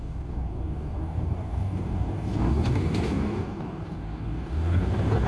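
Hummer H3 engine under load, crawling up a steep dirt and rock climb. It swells twice, about two and a half seconds in and again near the end.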